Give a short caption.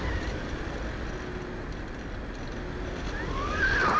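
Airflow rushing over the onboard camera of a ParkZone Radian RC glider in flight, a steady rumbling wind noise.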